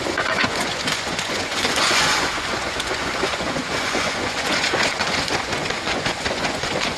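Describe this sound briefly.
Steady, quiet rain on a car's body heard from inside the car, with scattered light clicks and knocks as camping gear is handled.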